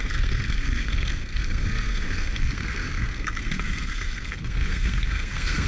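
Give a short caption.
Wind rushing over an action camera's microphone and skis sliding and scraping over snow on a downhill ski run.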